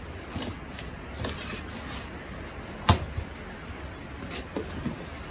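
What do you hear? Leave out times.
Kittens scuffling in a cardboard box: scattered scratching and rustling of claws on cardboard and paper.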